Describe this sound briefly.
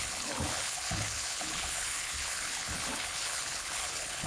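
Steady sizzling of fried anchovies tossed with onion, tomato and capsicum in a hot nonstick frying pan, with a few knocks and scrapes of the utensil against the pan as it is stirred.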